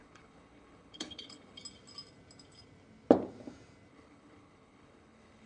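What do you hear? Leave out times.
Orange-liqueur infusion dripping and trickling through a metal mesh sieve as the soaked orange pieces are tipped from a glass jar and squeezed by hand, with small clinks of glass and metal.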